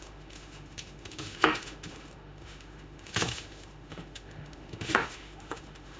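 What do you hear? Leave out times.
Kitchen knife knocking on a plastic cutting board while shallots are trimmed and peeled.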